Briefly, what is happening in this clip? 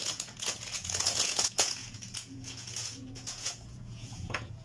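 Packaging crinkling and rustling, with light clicks and taps, as a small jewellery box is unwrapped and opened.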